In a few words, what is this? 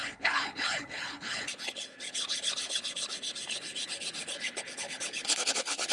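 hacksaw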